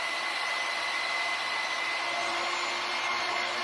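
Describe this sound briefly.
Magnetic drill motor running steadily with a whine while drilling a hole in steel.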